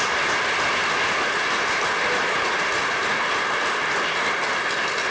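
A roomful of people applauding, a steady dense clapping with no voices over it.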